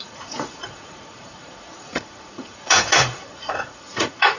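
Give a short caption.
A stainless saucepan being set onto the metal grate of a portable gas stove: a series of clicks and metal knocks.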